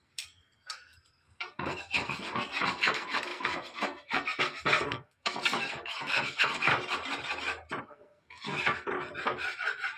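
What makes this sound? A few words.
spatula scraping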